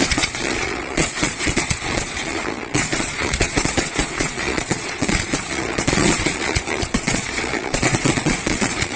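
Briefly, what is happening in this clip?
Fireworks display: aerial firework shells bursting in a rapid, near-continuous run of bangs.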